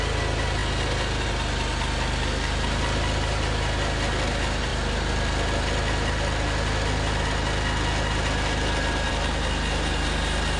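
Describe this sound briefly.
Portable band sawmill running steadily, its engine at an even speed while the band blade cuts through a log as the head is pushed along it.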